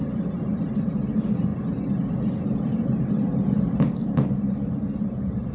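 Steady low ambient rumble, with two sharp clicks about a third of a second apart roughly four seconds in. No air-horn tone is heard.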